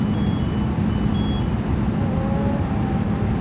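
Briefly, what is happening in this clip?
Steady low drone of an idling fire-truck diesel engine.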